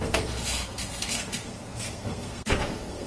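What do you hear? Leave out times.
Scattered light clicks and knocks from hands handling food and dishes at a kitchen counter: a shaped potato set on a metal baking tray and mashed potato worked in a bowl.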